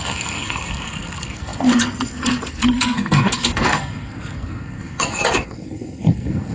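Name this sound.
water pouring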